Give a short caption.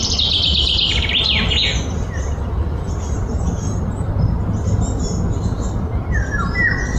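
Wild birds calling.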